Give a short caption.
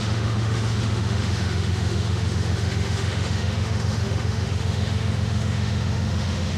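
Diesel-electric freight locomotive running as it passes close by, a loud steady low engine drone with the train's wheel and rail noise over it, swelling and easing as the units go by.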